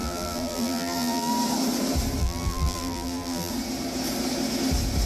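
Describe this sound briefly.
Live funk band playing a slow, spacey passage.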